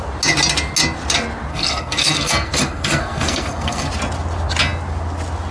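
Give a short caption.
Hand work on a hybrid car battery pack: scattered sharp clicks, clinks and taps of a socket wrench, metal fittings and wiring being handled and fitted, at irregular intervals.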